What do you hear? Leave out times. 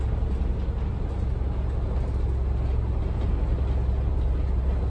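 Restored Leyland Tiger bus heard from inside the passenger cabin while under way.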